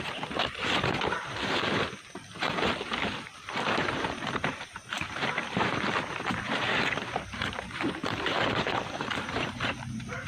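Large Madre de Agua (Trichanthera gigantea) leaves rustling and brushing close to the microphone, with many irregular sharp clicks from scissors snipping its stems and leaves.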